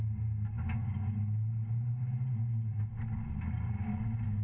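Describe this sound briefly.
Engine of a Mighty Truck class race truck running under way, picked up close from a hood-mounted camera. It holds a steady low note.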